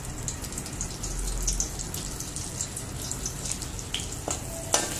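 A lump of butter melting in hot oil in an iron kadai, with a soft, steady sizzle and scattered faint crackles.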